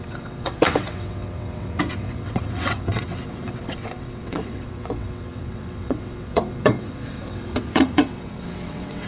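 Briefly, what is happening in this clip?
Scattered clicks and knocks from handling the plastic and metal parts of a cold air intake in an engine bay.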